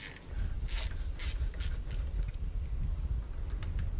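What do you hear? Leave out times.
Hand work on the throttle cable and its bracket at a Jeep 4.0 inline-six's throttle body: a scatter of sharp clicks and scrapes of metal and plastic parts being fitted, over a steady low rumble.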